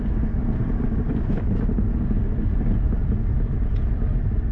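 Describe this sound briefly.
Steady wind rush and low rumble on the microphone of a camera riding along on a Lacros Trotter, with tyre noise over brick paving.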